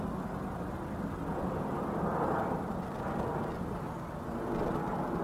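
A steady low rumbling noise that swells and eases slightly, with no distinct events in it.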